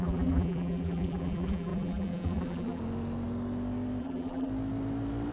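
Ducati Streetfighter V4 SP's V4 engine accelerating under load in one gear, its note climbing slowly and steadily, then rising faster near the end.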